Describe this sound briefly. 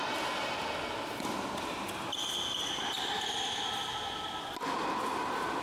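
Tennis balls struck by a racket and bouncing on an indoor hard court.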